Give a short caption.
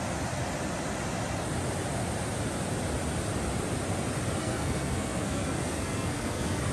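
Waterfall cascading over rocks into a river: a steady, even rush of water.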